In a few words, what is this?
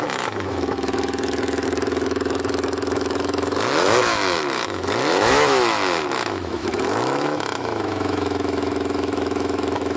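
motorcycle engine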